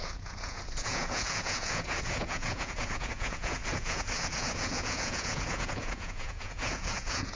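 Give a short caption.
A towel rubbing and scrubbing against carpet pile in quick, rapid strokes, soaking up puppy urine, with a couple of lighter spells between the strokes.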